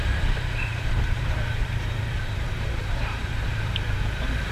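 Honda motorcycle engine running at low speed, a steady low rumble.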